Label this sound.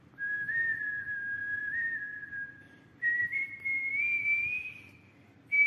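whistling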